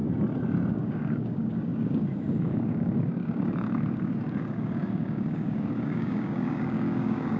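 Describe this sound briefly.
Racing lawnmower engine running hard at speed, a continuous steady engine note as the mower laps a dirt oval.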